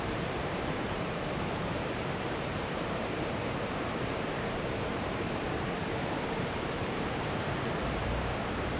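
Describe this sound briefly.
Steady rushing noise of flowing river water.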